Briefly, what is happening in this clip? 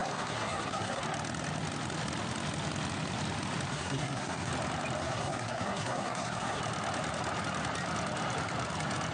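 1951 Oliver OC-3 crawler tractor's four-cylinder engine running steadily at low speed as the crawler drives slowly across grass.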